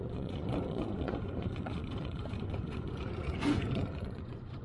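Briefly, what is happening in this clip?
Boat's outboard motor running steadily.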